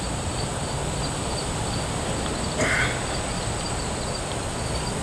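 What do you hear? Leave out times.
Outdoor ambience.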